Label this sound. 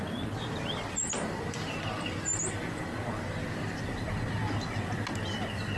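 bird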